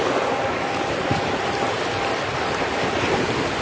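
Steady wash of shallow seawater over rocks and seaweed at the shoreline, with wind buffeting the microphone.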